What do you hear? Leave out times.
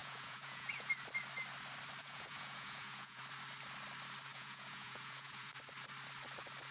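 Pond ambience: a faint, high-pitched, rapidly pulsing animal chorus.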